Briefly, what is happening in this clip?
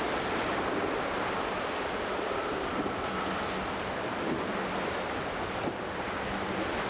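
Surf and rushing sea water with wind buffeting the microphone, over the faint steady drone of a center-console boat's twin outboard motors.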